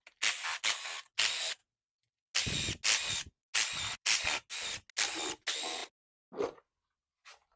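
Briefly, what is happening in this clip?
Cordless DeWalt power driver spinning out the valve-cover bolts of a Ford 4.6L V8 in about a dozen short runs. The runs come in two groups with a pause between them.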